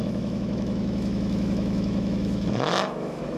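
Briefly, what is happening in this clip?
2015 Mustang GT's 5.0 V8 idling through a Ford Racing Sport exhaust, with four short throttle blips.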